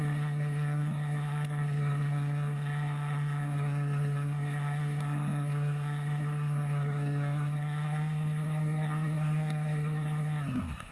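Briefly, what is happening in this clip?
An RC glider's motor and propeller running at a steady pitch, heard from a camera mounted on the plane.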